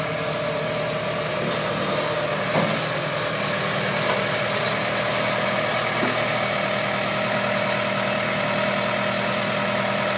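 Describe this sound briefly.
Skid-steer loader's engine idling steadily, with a few short knocks.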